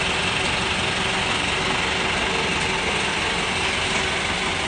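A bus engine idling steadily.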